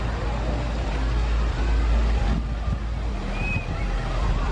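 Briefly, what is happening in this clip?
Outdoor amusement-park ambience: distant voices and crowd chatter over a steady deep rumble.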